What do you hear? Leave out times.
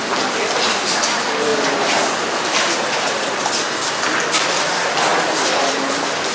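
Footsteps of a line of choir singers walking onto a hard stage floor, shoe heels clicking irregularly, over a steady murmur of audience chatter.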